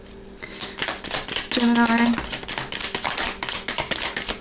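Tarot deck being shuffled by hand: a rapid, uneven run of card clicks and flicks.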